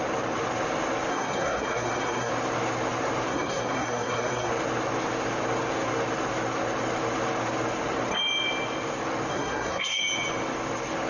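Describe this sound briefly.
Metal lathe running with a large cylindrical workpiece spinning in its chuck: a steady mechanical hum with a few held tones.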